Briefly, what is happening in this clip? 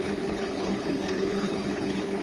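Stick blender puréeing soup in a metal pot, running steadily in two bursts.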